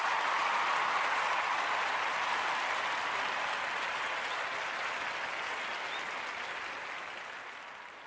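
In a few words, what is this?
applause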